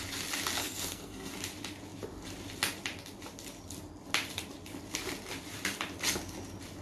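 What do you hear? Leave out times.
Plastic packaging and bubble wrap crinkling and crackling as a shipped parcel is unwrapped, with many sharp, irregular crackles and an occasional dull thump.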